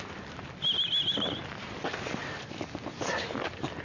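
A short, high warbling whistle, quickly trilled, about a second in, among scattered scuffs and light steps of puppies and a person on gravel.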